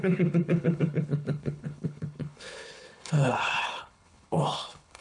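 A man's low, pulsing laugh, about eight beats a second, that fades out over about two and a half seconds, followed by two short breathy exhalations.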